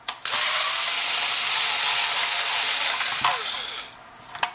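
Cordless power screwdriver running for about three and a half seconds, backing out the transformer mounting screws of a clock radio, then winding down, followed by a few light clicks.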